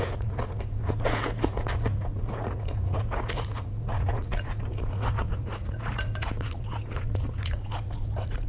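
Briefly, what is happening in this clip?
Close-up eating sounds of a person working through a bowl of noodle soup: wet chewing, biting and crunching, with many small mouth clicks and slurps of noodles.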